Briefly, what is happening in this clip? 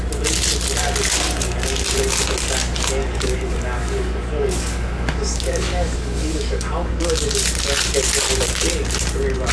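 Foil wrappers of 1996-97 Fleer basketball card packs crinkling and tearing as they are opened by hand, in irregular bursts of rustling, over a steady low hum.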